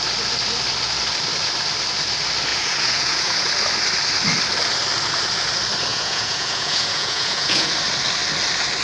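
Steady rush and splash of churning pond water, with a few short sharp knocks, the loudest two near the end.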